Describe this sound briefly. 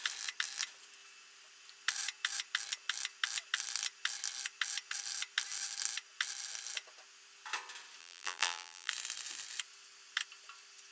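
Arc welding of thin mild-steel sheet onto a steel frame.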